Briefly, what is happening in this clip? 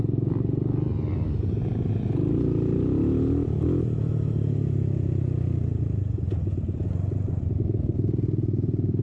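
Single-cylinder sport quad engine running while riding, its pitch rising and falling again and again as the throttle is opened and closed, with several stronger revs along the way.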